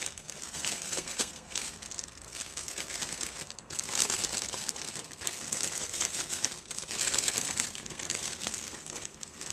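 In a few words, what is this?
breading mixing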